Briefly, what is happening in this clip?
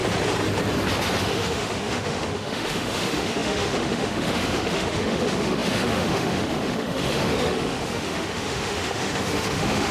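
Double-stack container cars of a long freight train rolling past, with steel wheels on rail making a steady loud din and repeated clicking.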